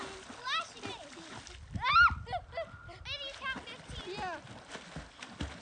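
Water splashing as a swimmer kicks at the surface, mixed with children's high-pitched cries and shouts. The loudest cry, about two seconds in, rises and then falls.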